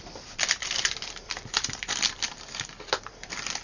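A blind-bag packet and the small pieces inside it crinkling as they are handled and the contents pulled out: a run of irregular rustles and crackles.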